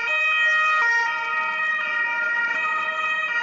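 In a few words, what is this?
police siren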